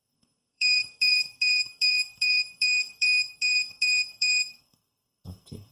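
Arduino-driven active buzzer beeping in a quick even series, about ten short high-pitched beeps at roughly two and a half a second, which stops about four and a half seconds in.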